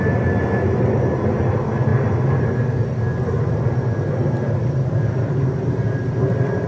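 Twin-engine jet airliner flying overhead at altitude: a steady, low rumble of its engines.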